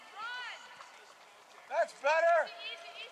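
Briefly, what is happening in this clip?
People's voices calling out.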